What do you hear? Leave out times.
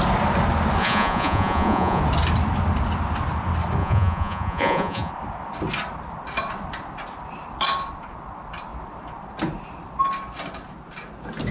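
Hand tools and metal engine parts clinking and clicking irregularly during work on a car's front end.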